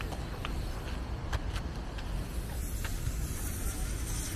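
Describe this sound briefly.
Steady low rumble of outdoor background noise.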